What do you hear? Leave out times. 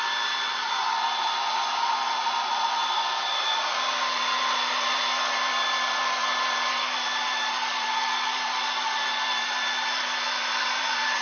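Handheld hair dryer running continuously, a steady rush of blown air with a constant motor whine over it.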